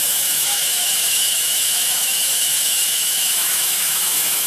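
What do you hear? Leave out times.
Sawmill band saw running steadily: a constant hiss with a high, steady whine.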